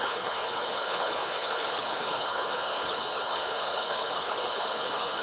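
Electric heat gun running steadily, its fan giving an even rush of hot air directed at a battery's temperature probe to trip the high-temperature charge protection.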